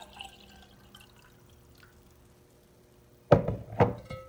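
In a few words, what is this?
water pouring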